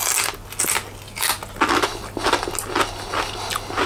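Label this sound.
chewing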